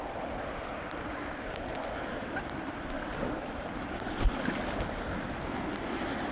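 Rushing white-water river around a kayak: a steady, noisy rush of fast water. A few sharp ticks sound through it, and there is one dull thump about four seconds in.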